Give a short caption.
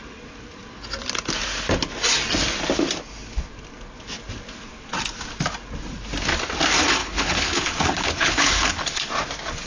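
Packaging being handled: plastic wrapping crinkling and cardboard rustling as wrapped parts are lifted out of a box.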